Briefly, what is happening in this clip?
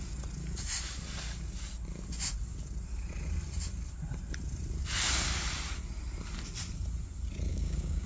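Domestic cat purring steadily as it is stroked: a continuous low rumble, with a few short rustles of handling.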